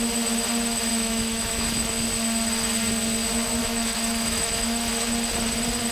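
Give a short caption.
DJI hexacopter's electric motors and propellers running in flight, heard from on board: a steady pitched whine with a low rumble underneath.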